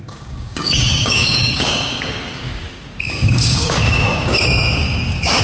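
Badminton doubles rally: several sharp racket strikes on the shuttlecock, a second or more apart, the last and loudest near the end, with shoes squeaking on the court mat between them.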